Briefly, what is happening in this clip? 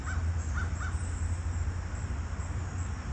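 Crickets chirping in a steady, high, pulsing rhythm.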